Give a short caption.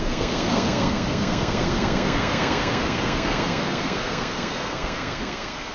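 Ocean surf: waves breaking and washing up the shore, a steady rush that swells and ebbs in three slow surges.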